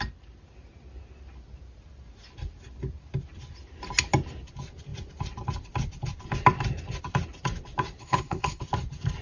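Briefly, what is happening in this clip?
Hand tools and small metal parts working on a chainsaw kit's crankcase: irregular, quick clicks, taps and scrapes of metal on metal.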